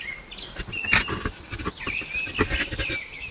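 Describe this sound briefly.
Metal parts of a camping stove clicking and tapping as they are handled and fitted together, with several short, high, squeaky chirps.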